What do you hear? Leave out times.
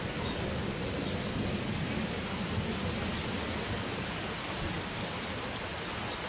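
Steady rain falling in a thunderstorm.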